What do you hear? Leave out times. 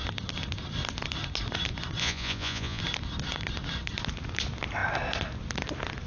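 Wood campfire crackling and popping.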